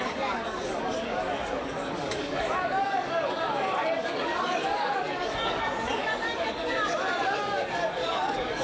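A crowd of protesters talking over one another: a steady babble of many overlapping voices, with no single voice standing out.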